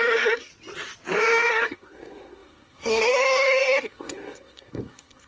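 A person's stuffy, sniffly nose whistling as air is pushed through it: three long, squeaky whistles with short quiet gaps between them.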